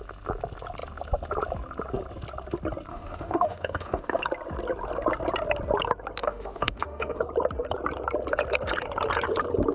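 Underwater sound picked up by a camera in the sea: water rushing and gurgling as the diver swims, with many sharp clicks throughout.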